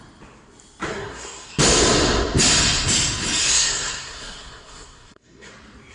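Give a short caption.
A string of heavy thuds, each echoing and dying away slowly in a large gym hall.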